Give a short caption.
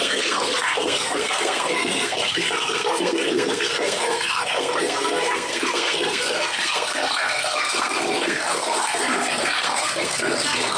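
Rainwater from a terrace drain outlet pouring down a wall into a floor drain channel.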